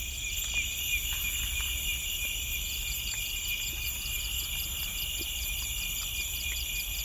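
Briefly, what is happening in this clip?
Night insect chorus: several insects, crickets among them, trill steadily at once in high, overlapping pitches.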